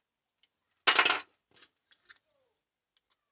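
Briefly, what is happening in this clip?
Handling noise from a compact fluorescent bulb being taken apart: scattered light clicks and rubs of its plastic housing and wire leads.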